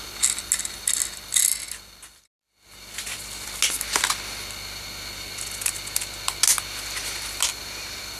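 Small sharp clicks and taps of a petrol lighter's metal insert and small tools being handled, a few at a time, over a faint steady background hum. The sound drops out completely for a moment about two and a half seconds in.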